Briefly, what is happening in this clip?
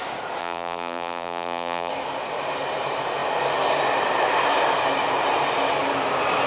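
LNER A4 Pacific 4498 Sir Nigel Gresley working hard, its three-cylinder exhaust beating fast and quickening as it approaches.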